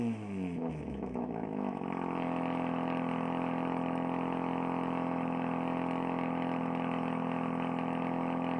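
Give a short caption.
Mazda RX-7 FD's turbocharged 1.3-litre twin-rotor rotary engine running through a new custom exhaust, ridiculously loud.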